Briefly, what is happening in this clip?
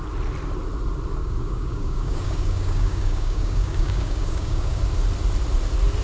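Electroacoustic soundtrack.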